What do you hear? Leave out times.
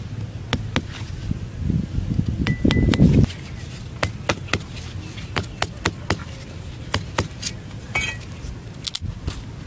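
Steel cleaver blade chopping and striking thin wooden sticks: about twenty sharp knocks in irregular runs.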